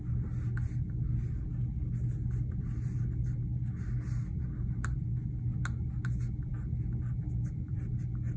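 Black Crayola wax crayon scratching across paper in short irregular strokes as outlines are drawn, over a steady low hum. A few sharp ticks come about four and a half to six seconds in.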